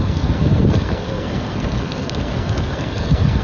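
Outdoor background noise: a low rumble with crackling and scattered faint clicks.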